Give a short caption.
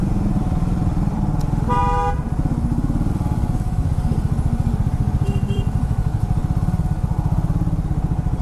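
Triumph Speed 400's single-cylinder engine running steadily on the move.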